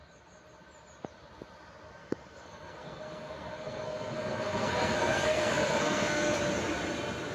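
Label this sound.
passenger train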